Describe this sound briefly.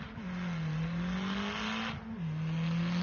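Turbocharged 2004 Chevy Cavalier's 2.4-litre LE5 four-cylinder making a drag-strip launch at 13 psi boost.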